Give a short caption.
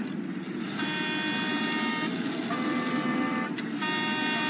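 Steady engine and road rumble heard from inside a truck's cab.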